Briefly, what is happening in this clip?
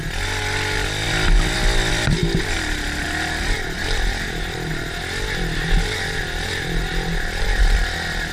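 Minibike engine being ridden on a bumpy dirt track, revving up and easing off again and again. A few sharp knocks cut through the engine noise as the bike goes over rough ground.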